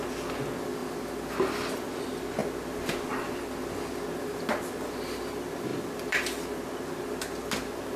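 Spatula scooping thick chocolate frosting from a glass bowl and dropping it onto a sheet cake: about five sharp clicks and taps, roughly a second and a half apart, as the spatula knocks against the bowl, over a steady low hum.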